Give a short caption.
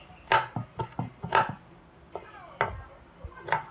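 Small knife cutting garlic and red onion on a wooden chopping board: sharp knocks of the blade against the board, coming irregularly, sometimes in quick runs of two or three.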